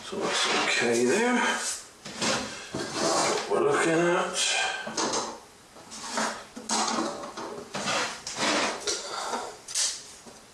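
Wooden model-aircraft wing ribs being picked up, slid and set down on a wooden building board: a string of short clatters and scrapes, sharpest about seven seconds in and at the end. A low mutter of voice is heard in the first half.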